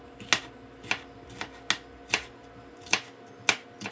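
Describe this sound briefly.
Chef's knife chopping bell peppers into strips on a plastic cutting board.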